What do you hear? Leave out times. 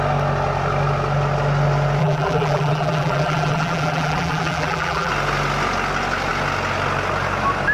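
LB7 Duramax 6.6-litre turbodiesel V8 idling steadily.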